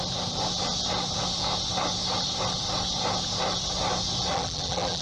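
Homemade smoke machine, converted from a fog machine, running as it pushes smoke into the intake for a vacuum-leak smoke test. It gives a steady hiss over a low hum, with a rhythmic pulsing about twice a second that grows stronger toward the end.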